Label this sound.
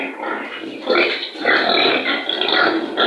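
pig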